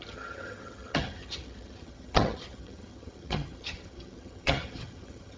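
Sneakered foot tapping down on a wooden floor during leg kickbacks. There are five soft thumps a little over a second apart, with fainter taps between them.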